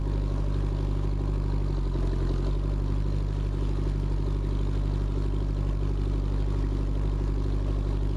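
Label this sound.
boat engine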